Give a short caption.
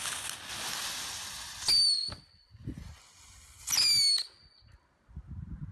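A lighter clicks a few times.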